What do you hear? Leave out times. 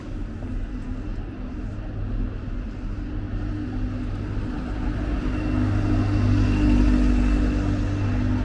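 Street traffic hum.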